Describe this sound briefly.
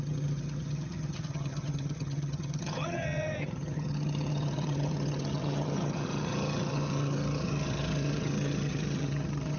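Honda Rubicon ATV engine running under load while the quad is stuck in deep mud and being pulled out on a tow rope.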